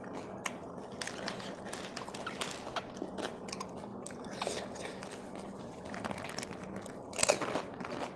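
Crisp fried pani puri shells cracking and crunching in a series of short crackles, the loudest crunch near the end as one is bitten, then chewing.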